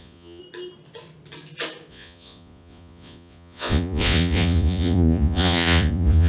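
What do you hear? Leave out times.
A paper courier envelope slit open with a knife and handled: a run of sharp crackles and rustles.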